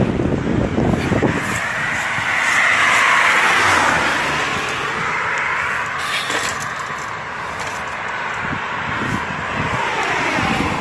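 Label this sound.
wind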